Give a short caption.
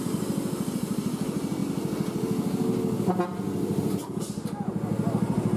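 Heavy diesel truck engine pulling uphill close by, a rapid steady throbbing rumble.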